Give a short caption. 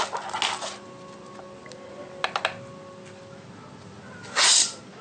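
Light metallic clicks and scrapes of hands handling a two-stroke jet ski engine's crankshaft in its crankcase half.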